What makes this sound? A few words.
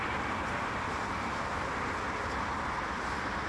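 jet engine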